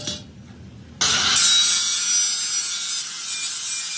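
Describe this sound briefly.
Angle grinder with a cut-off disc cutting into a rolled steel band, a high-pitched grinding screech. It comes in two passes.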